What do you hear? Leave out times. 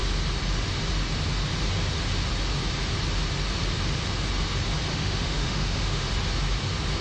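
Airbus A319 flight-deck noise on approach: a steady, even rush of airflow and engine noise, heaviest in the low end, with no breaks or changes.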